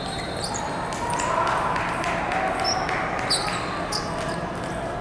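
Table tennis rally: the celluloid ball ticking sharply off paddles and the table at irregular intervals, over the steady echoing din of a large hall.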